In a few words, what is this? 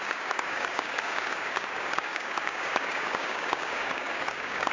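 audience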